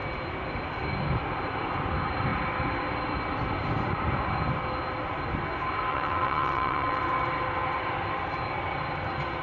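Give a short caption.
Airbus A320-214's CFM56-5B jet engines during touchdown and rollout on the runway.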